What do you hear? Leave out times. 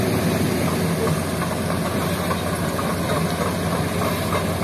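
Diesel engines of a Hitachi hydraulic excavator and a Mitsubishi dump truck running steadily.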